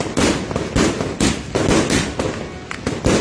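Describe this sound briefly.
Multi-shot consumer fireworks firing in rapid succession.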